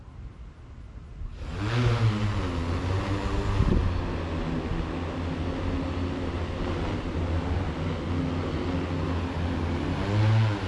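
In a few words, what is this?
drone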